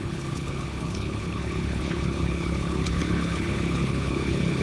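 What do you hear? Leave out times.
A motor vehicle's engine running with a steady low hum, slowly getting louder.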